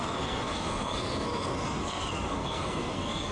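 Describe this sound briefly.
Radio-controlled model cars racing, their motors whining up and down in short rising and falling sweeps over a steady background rush, with a few sharp knocks.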